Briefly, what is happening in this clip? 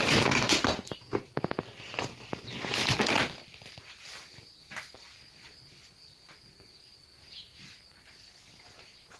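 A heavy brown paper feed sack being handled.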